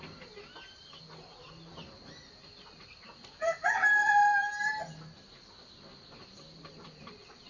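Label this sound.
knife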